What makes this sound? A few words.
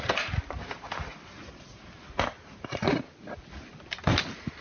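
knocks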